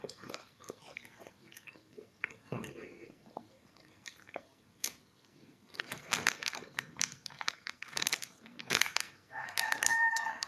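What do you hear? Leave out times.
Shih Tzu chewing a cracker, with irregular bursts of crunching and mouth clicks.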